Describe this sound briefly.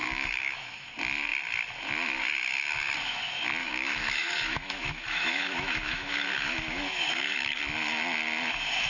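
Kawasaki KX450 four-stroke single-cylinder dirt bike engine revving up and down as it is ridden hard around a motocross track, pitch climbing and falling with each throttle change.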